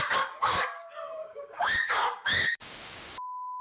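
A string of short, loud yelps, then, a little under three seconds in, a burst of TV static followed by the steady beep of a colour-bar test tone, which cuts off at the end.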